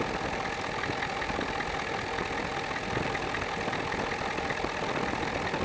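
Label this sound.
diesel engine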